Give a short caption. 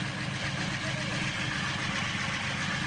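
Nissan Laurel SGX (C130) straight-six on triple sidedraft carburettors idling.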